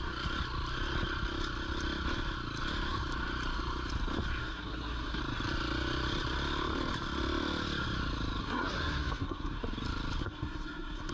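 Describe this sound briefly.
Dirt bike engine running steadily at low revs on a rocky climb, with clatter and scraping from the bike over loose rock.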